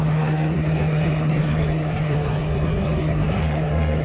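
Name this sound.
engine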